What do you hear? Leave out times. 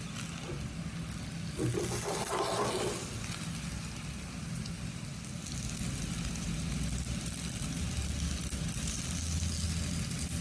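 Starch-coated tuna cubes frying in oil in a nonstick pan, sizzling steadily.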